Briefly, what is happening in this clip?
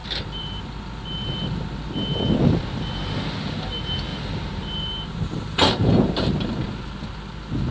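Heavy machinery running at a distance.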